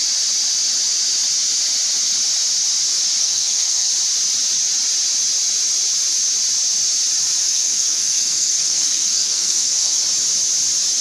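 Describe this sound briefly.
CNC gantry plasma torch cutting steel plate: a loud, steady, high hiss.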